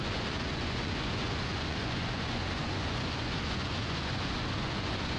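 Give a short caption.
BRM Citius ultralight in steady level flight: the engine and propeller drone under a heavy rush of airflow over the wing-mounted camera, unchanging throughout.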